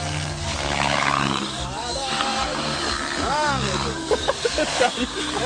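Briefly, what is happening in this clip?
Electric radio-controlled helicopter in flight: a steady drone from its spinning rotor.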